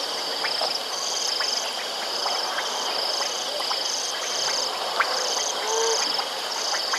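Night insects trilling in a steady chorus: a continuous high buzz with shorter high trills repeating in pulses over it. A brief low animal call sounds around five and a half seconds in.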